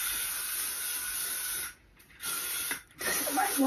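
Aerosol hairspray sprayed onto hair: one steady hiss of about two seconds, then a second, shorter spray of about half a second.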